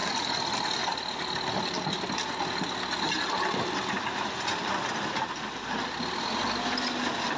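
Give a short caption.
Backhoe loader's diesel engine running while its bucket pushes and breaks demolition debris of timber and metal sheets, with clattering and scraping of the wreckage.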